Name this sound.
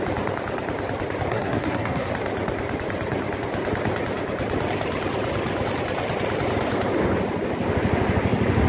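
machine gun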